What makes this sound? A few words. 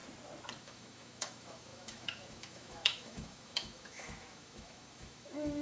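toddlers eating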